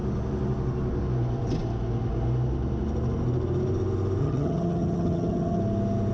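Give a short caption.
Ford TW-series tractor's six-cylinder diesel running steadily under load while pulling a field cultivator, heard close to its vertical exhaust stack.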